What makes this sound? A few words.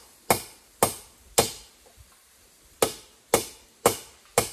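hammer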